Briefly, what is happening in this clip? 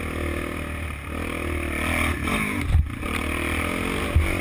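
Kawasaki KFX 400 quad's single-cylinder four-stroke engine revving up and down as it is ridden over a rutted dirt track, heard from a camera on the machine or rider, with wind rushing over the microphone.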